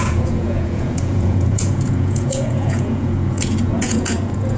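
An egg cracked sharply once against the rim of a plastic mixing bowl just after the start, followed by a few lighter clicks and taps as the shell is pulled apart and emptied into the flour.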